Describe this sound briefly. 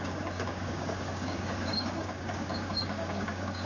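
Diesel engine of a 1998 Hyundai Robex 290LC-3 long-reach excavator running steadily with a low, even drone.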